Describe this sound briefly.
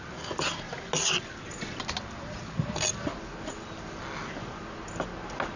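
Cleaver slicing raw beef against a wooden chopping board: irregular knocks of the blade on the wood, in quick runs at times.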